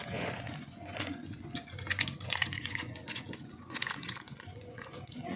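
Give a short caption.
Thick fish-and-potato curry being poured from a wide metal pan into a steel bowl: a wet, slopping pour with scattered clinks and scrapes of metal on metal.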